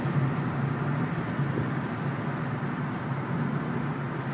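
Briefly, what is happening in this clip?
Steady engine and tyre noise of a moving car, heard from inside the cabin.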